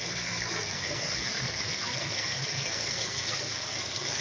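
Small stream running over rocks: a steady, continuous rush of water, with a low hum underneath.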